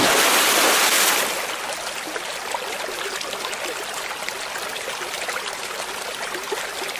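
A plastic toy dump truck splashes into river water, with loud spray for about a second and a half. Then quiet trickling and lapping of water around the floating truck.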